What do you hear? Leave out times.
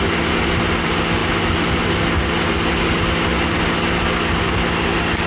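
Steady whir of the car's electric cooling fan running.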